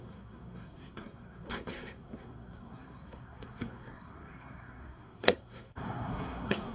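A knife cutting food on a small wooden board: faint scattered taps, then a sharper tap near the end of the cutting. Then a campfire burns with a steady crackle and a couple of sharp pops.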